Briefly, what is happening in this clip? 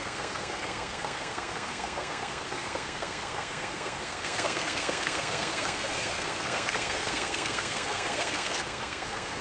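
A mountain stream running, a steady rush of flowing water whose loudness jumps up or down abruptly a few times.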